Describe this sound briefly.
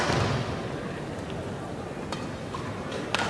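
Badminton rackets striking the shuttlecock in a rally.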